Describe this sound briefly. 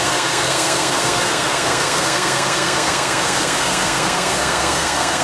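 Claas Jaguar 950 self-propelled forage harvester chopping maize: a steady, loud drone of its engine and chopping drum, mixed with the tractor running alongside with the trailer.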